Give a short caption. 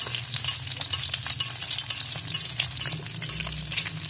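Egg frying in hot oil on a black iron griddle.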